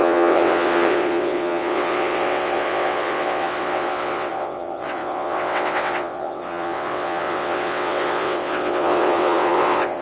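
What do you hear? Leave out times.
Remote-control tank running on its Heng Long 5.3 system: the sound unit's simulated tank-engine drone mixed with the whine of the small electric drive motors.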